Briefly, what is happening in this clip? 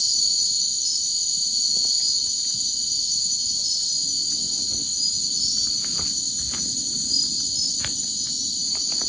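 Night insect chorus of crickets: steady high-pitched trilling in several overlapping pitch bands.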